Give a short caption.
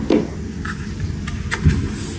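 Unboxing handling sounds: the packaging and small plastic parts of a Cardo Packtalk Bold motorcycle intercom set being handled, with a handful of sharp clicks and taps.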